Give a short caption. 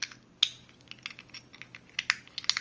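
Scattered light plastic clicks and taps as a small jar of nail gems and other small tools are handled and set down on the table.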